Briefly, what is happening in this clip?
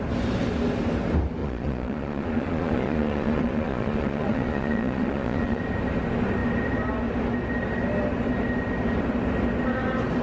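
Inside a Wagonmash series 81 metro car standing at a station platform.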